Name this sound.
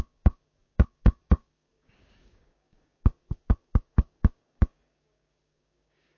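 knocking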